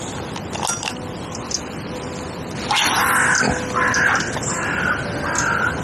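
Crows cawing several times in a row, starting about two and a half seconds in. Two sharp clicks come about half a second in, and a quick swish sounds as the caws begin, as the float rod is cast.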